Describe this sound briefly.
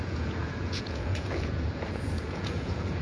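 Steady outdoor urban ambience with a low rumble, picked up by a handheld phone microphone while walking, with a few faint clicks.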